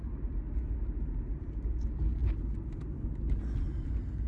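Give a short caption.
Steady low road and engine rumble heard inside the cabin of a moving car, with a few faint clicks.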